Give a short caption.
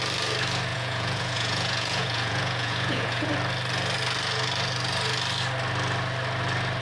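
Electric scroll saw running with a steady motor hum, its thin reciprocating blade cutting through olive wood with an uneven rasp that comes and goes as the piece is fed and turned.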